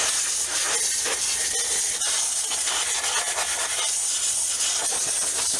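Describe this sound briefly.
Compressed-air blow gun hissing loudly and continuously as it blasts dust out of an opened engine.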